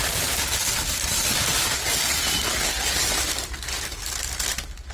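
Tissue paper crinkling and rustling as it is handled and laid over a paper card, with irregular rustles that die away near the end.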